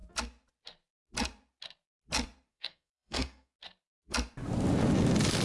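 Clock ticking in a slow tick-tock, a strong tick once a second with a softer tock between. About four and a half seconds in, a crackling fire fades in and grows.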